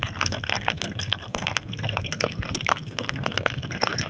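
Irregular sharp clicks and taps over a low rush of wind and water, aboard a small wooden outrigger fishing boat while a handline is worked hand over hand.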